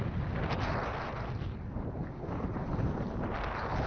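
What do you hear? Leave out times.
Snowboard riding down packed snow.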